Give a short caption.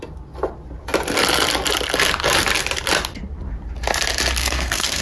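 Packaging being handled and torn open: several long stretches of crinkling and tearing wrap.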